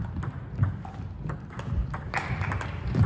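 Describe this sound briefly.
Table tennis rally.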